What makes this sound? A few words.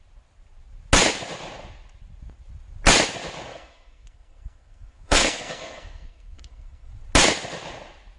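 pistol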